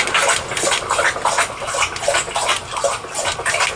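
A large dog lapping water from a bowl in the background: a faint, quick run of wet laps.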